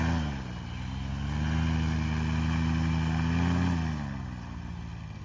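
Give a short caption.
Vittorazi Moster 185 single-cylinder two-stroke paramotor engine running.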